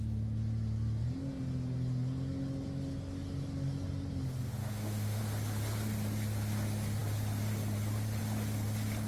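Sea-Doo Sportster jet boat's 215 hp supercharged engine running steadily underway, its pitch shifting about a second in. From about halfway a loud rush of water spray and wind hiss joins the engine until just before the end.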